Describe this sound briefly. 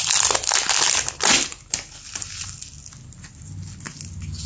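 Clear plastic wrapping crinkling and tearing as it is peeled off blocks of soft modelling clay.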